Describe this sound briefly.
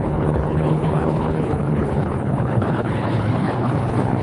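Onboard sound of an IMR pitbike's engine at racing speed, its pitch rising and falling several times as it is revved through the corners, with wind rushing over the microphone.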